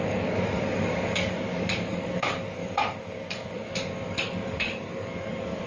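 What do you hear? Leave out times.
11 kW screw air compressor running with a steady drone.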